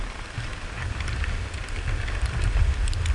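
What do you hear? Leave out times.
Wind buffeting a body-worn action camera's microphone while riding downhill on snow, with the hiss and scrape of snow sliding under the rider and scattered small knocks.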